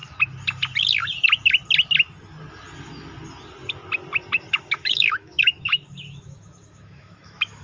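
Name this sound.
striated grassbird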